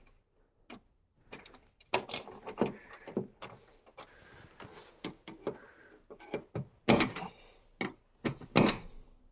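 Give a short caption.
Hammer blows fastening a metal electrical box to a wall: scattered single strikes.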